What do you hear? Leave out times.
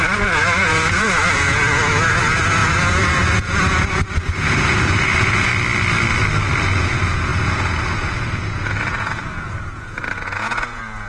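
Motocross bike engine under way, its revs rising and falling over and over as the throttle is worked and gears change.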